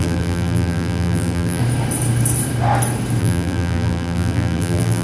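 A dog gives one short whimper about two and a half seconds in, over a steady low hum.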